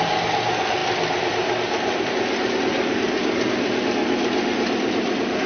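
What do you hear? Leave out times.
OO gauge model trains running round the layout: a steady whirring whine from the locomotives' motors with the rattle of wheels on track.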